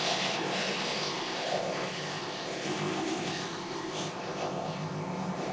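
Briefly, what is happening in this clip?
Several small two-stroke youth motocross bikes revving hard together, their engine notes rising and falling over one another.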